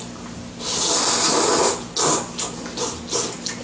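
A man slurping up a mouthful of ramen noodles: one long, noisy suck about a second in, then a second short sharp slurp, followed by a few small wet chewing smacks.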